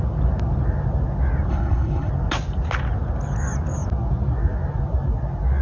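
A single shot from an Edgun Matador R3M PCP air rifle, a sharp crack about two seconds in, followed a moment later by a fainter second crack. A few short high bird chirps come just after.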